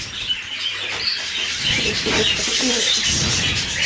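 Many canaries chirping and twittering, with some low rustling about halfway through.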